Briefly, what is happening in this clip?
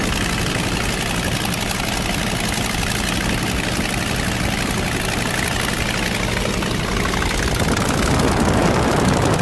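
Polikarpov Po-2 biplane's five-cylinder Shvetsov M-11 radial engine running steadily in flight, heard from the open cockpit together with slipstream wind rushing over the microphone.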